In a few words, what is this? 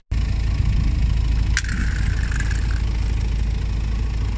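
car engine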